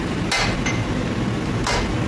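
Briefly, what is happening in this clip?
Hammer blows on steel over an anvil, as in hand-forging a blade.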